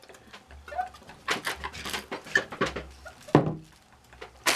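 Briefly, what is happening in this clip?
A woman laughing hard in short, breathless, wheezing gasps.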